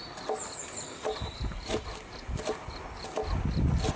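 Chef's knife slicing a red bell pepper into strips on a wooden cutting board. The blade knocks sharply on the board about every three-quarters of a second, six times.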